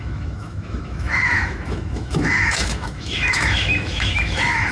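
A crow cawing several times in short, hoarse calls. Around the middle come a few sharp clicks and scrapes of a plate scooping soil in a plastic basin.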